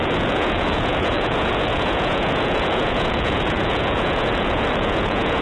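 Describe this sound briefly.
Steady rush of airflow and electric ducted-fan noise from an E-flite F-15 RC jet in flight, picked up by a camera riding on the jet's back. The noise holds at one even level throughout, with no distinct whine.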